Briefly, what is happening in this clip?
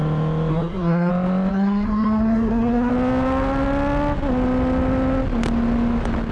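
Engine of a Honda sport motorcycle accelerating on the road, its note climbing in several stages with short drops at the gear changes.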